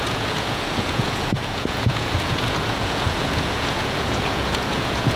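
Steady rain falling on the water and the boat, with scattered drops landing close by. Three heavier drops hit in quick succession a little past a second in.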